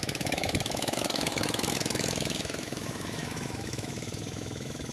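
Small motorcycle engine running close by, a steady rapid beat that eases a little toward the end.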